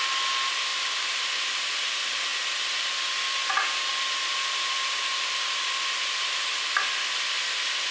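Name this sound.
miter saw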